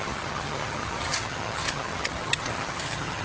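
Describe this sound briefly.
Campfire burning with a steady rushing background and scattered sharp crackles, in two clusters in the first and middle parts.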